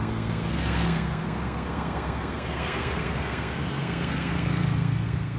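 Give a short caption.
Steady road traffic of motor scooters and cars passing close by one after another, their engines and tyres running continuously with repeated swells as each goes past.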